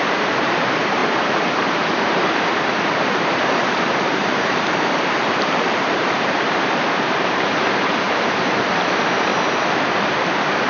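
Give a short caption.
Steady, even rush of moving water, a constant hiss without swells or breaks.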